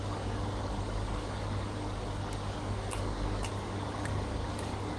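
Electric desk fan running with a steady hum, with a few faint clicks.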